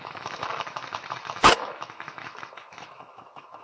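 One loud, sharp pop of a paintball marker firing close by, about one and a half seconds in, over a steady run of small rapid clicks and crackles.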